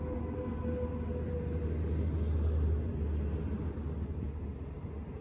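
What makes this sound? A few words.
train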